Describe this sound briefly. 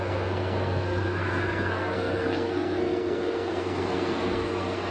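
Bobcat skid-steer loader's engine running steadily under load as it pushes snow with its bucket, a constant low drone with a steady hum above it.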